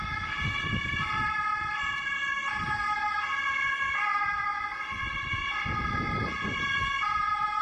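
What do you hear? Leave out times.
A Mercedes-Benz Sprinter ambulance drives past with engine and road noise.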